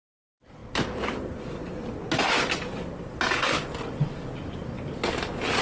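A shovel digging into sandy mix in a wheelbarrow, the blade scraping and grating in short bursts every second or so. It starts about half a second in.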